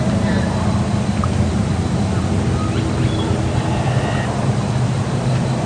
Metabolic Studio Sonic Division Archives:
Sunset Chorus of Birds on Diaz Lake. Includes ambient traffic noise from highway 395. Recorded on Zoom H4N
California, United States